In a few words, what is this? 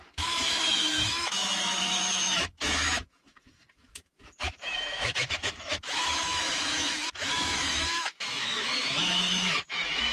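cordless drill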